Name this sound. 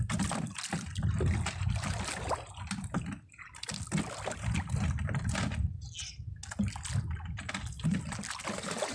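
water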